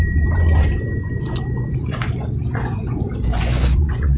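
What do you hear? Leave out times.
Swollen, flooded river rushing steadily, with gusts of wind rumbling on the microphone.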